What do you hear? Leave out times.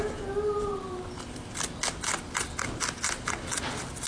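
A rabbit crunching a crisp lettuce leaf close up.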